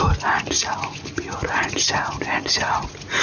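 ASMR mouth sounds: a quick string of breathy, whispered syllables without words, mixed with sharp clicks from fast hand movements, and a longer hiss near the end.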